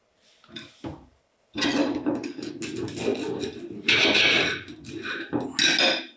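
Fork clinking and scraping on a dinner plate while a meal is eaten, with a couple of light knocks about half a second in, then steady clatter from about one and a half seconds in, loudest near the middle and near the end.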